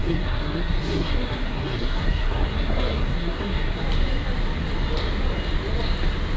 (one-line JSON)
{"title": "彰化客運彰化站, Changhua City - At the passenger terminal", "date": "2017-01-31 19:05:00", "description": "At the passenger terminal, Traffic sound, Station broadcasting", "latitude": "24.08", "longitude": "120.54", "altitude": "29", "timezone": "GMT+1"}